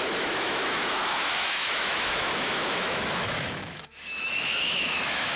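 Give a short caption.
Jet engines at full power during carrier catapult launches.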